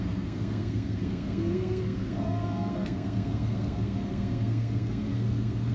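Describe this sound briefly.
Steady cabin noise inside a Boeing 777-200ER: an even low hum and rumble from the engines and airframe.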